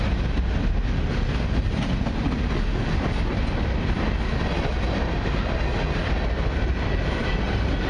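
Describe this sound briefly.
CN freight train's covered hopper cars rolling past close by: a steady noise of steel wheels running on the rails.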